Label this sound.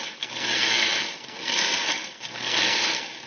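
blender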